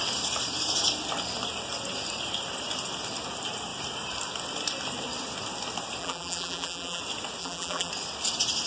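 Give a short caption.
Rain falling steadily on a wet concrete rooftop and its puddles: an even hiss with scattered sharp ticks of single drops.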